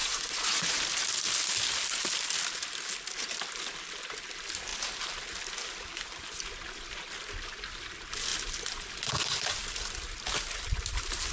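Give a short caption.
Bark scraping and dry twigs crackling and rustling as a man climbs a thin tree barefoot, with four louder crackles spread through.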